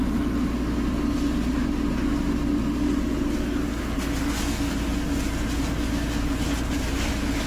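A steady mechanical drone: a machine running with a constant low hum that does not change.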